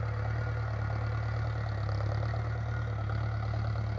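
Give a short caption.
Mahindra Arjun Novo 605 DI-i tractor's diesel engine running steadily under load as it pulls a seed drill through ploughed soil.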